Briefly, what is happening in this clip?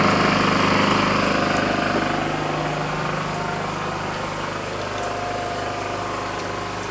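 A portable generator running steadily.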